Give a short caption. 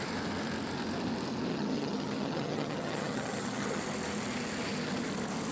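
Racing go-kart engines running steadily at speed.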